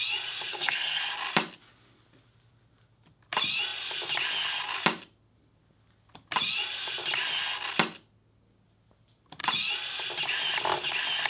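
Battery-powered servo motor inside a homemade 'useless machine' box, whirring as it drives its arm up to push the flipped toggle switch back off and then pulls it back in. It cycles four times, each run opening and ending with a sharp click, and the last run goes on longer.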